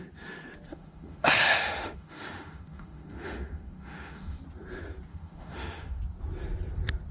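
A person breathing hard close to the microphone: quick breaths about two a second, with one much louder gasping breath about one and a half seconds in, over a steady low rumble.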